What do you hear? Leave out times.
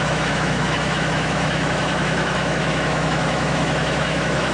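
Kioti CS2410 compact tractor's three-cylinder diesel idling steadily just after a semi-cold start, its block heater having been plugged in for about an hour.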